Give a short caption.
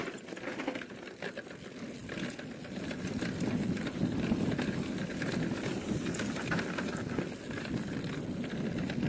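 Mountain bike ridden fast down a dirt singletrack: a steady rush of wind on the microphone and tyre noise, with the bike rattling over bumps throughout.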